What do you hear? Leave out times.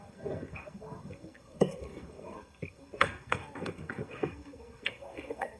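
Table eating sounds: spoons and forks clicking and clinking on plates and bowls.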